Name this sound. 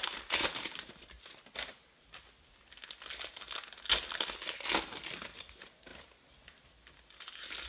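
foil wrapper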